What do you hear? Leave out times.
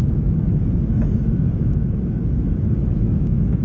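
Boeing 737-800 cabin noise during the climb just after takeoff: a steady, loud, low rumble from its CFM56-7B engines at climb thrust and the airflow, heard from a window seat over the wing, with a faint steady whine above it.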